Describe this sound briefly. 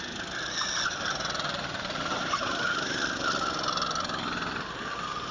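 Go-kart engine running at speed, its pitch rising and falling through the corners.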